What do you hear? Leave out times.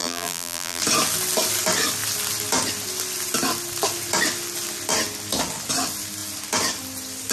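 A knife chopping rapidly on a wooden cutting board.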